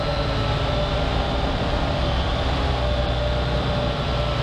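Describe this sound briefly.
Syma X8HG quadcopter's brushed motors and propellers running in flight, a steady whine of several tones whose pitch wavers slightly as the throttle changes.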